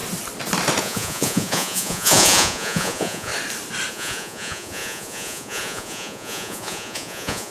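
A door being handled in a small room: a short loud rush about two seconds in, then soft scattered knocks and clicks.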